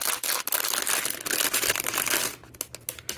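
Clear plastic bag crinkling and rustling as it is handled and opened, a dense run of crackles that thins to a few light ones near the end.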